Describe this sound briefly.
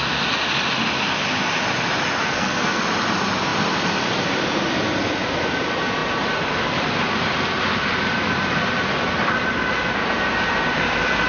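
German two-tone emergency vehicle siren, alternating steadily between two pitches and growing louder as a German Red Cross ambulance approaches, over the rumble of street traffic.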